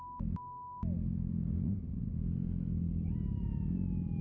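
Two short censor bleeps, steady 1 kHz tones that mute everything else, in the first second. Then motorcycle engines idle in stopped traffic. A long, slowly falling tone rises over the engines near the end.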